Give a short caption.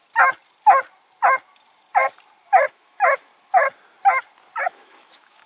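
Hunting dog barking on a hare hunt: a quick run of about ten sharp barks.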